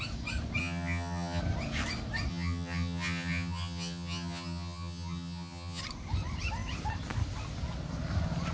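Puppy whimpering: a run of short, high squeaks, several a second, with scattered sharp clicks among them.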